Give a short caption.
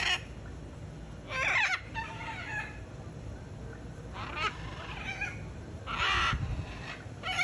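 Green-winged macaws calling over and over.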